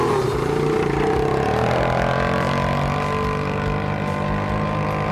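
Small 125cc single-cylinder go-kart engine running as the kart truck drives along, its pitch dipping briefly just after the start and then holding fairly steady.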